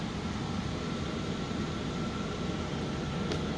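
Steady low rumble of forced-air HVAC equipment running in heating mode for one zone, with a faint steady whine above it.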